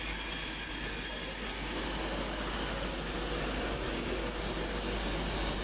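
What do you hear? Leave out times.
Virgin Trains Class 390 Pendolino electric train moving along the track, a steady, continuous noise of wheels on rail.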